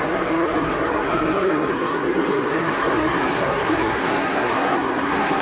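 Mitsubishi Fuso Rosa minibus running on the road, heard from inside the cabin: a steady road and engine noise, with a whine that slowly sinks in pitch and then rises again as the bus changes speed.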